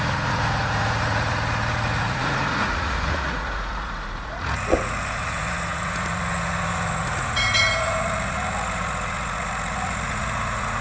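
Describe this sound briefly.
Farm tractor's diesel engine running under load as it pulls a heavily overloaded sugarcane trolley.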